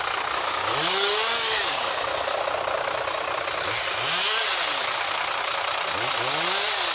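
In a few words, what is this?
chainsaw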